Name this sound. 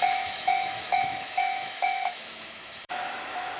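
crossing bell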